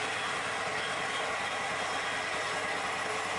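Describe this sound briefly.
Large sawmill band saw running steadily and cutting through a log, a continuous loud machine noise with a high whine held over it.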